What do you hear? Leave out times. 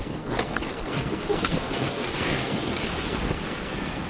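Wind buffeting the microphone over choppy surf, with water splashing and sloshing around a kayak as it is paddled.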